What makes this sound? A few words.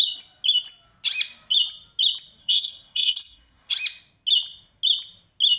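shrike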